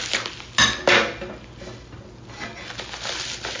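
Scissors snipping through plastic wrapping: a few sharp cuts in the first second or so, then faint crinkling of the plastic as it is pulled open.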